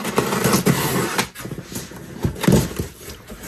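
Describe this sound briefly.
Cardboard shipping box being opened by hand: a utility knife slitting the packing tape along the seam, the flaps pulled open, and crumpled kraft packing paper rustling and crinkling. Irregular scraping and rustling with several sharp clicks and knocks of cardboard.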